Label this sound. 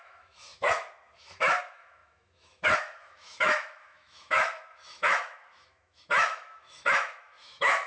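dog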